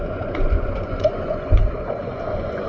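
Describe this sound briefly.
Underwater sound picked up by a submerged camera: a steady muffled water rush with irregular low thumps and scattered sharp clicks.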